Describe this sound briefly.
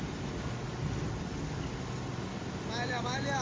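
A road vehicle's engine and road noise drone steadily while driving at speed.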